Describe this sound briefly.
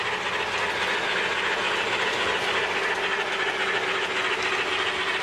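Model trains running on a layout: a steady rush of wheels and running sound, opening with a short rhythmic ringing pulse.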